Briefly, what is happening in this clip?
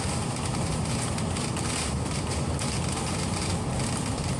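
Bus engine running, heard from inside the moving bus, with light rattles and clicks.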